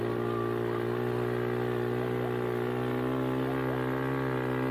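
ATV engine running under way at steady, held revs.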